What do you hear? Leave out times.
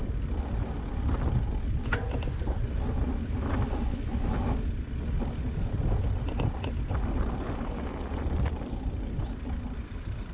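Steady low wind rumble and tyre noise on a GoPro action camera's microphone while riding a mountain bike, with scattered light clicks and rattles.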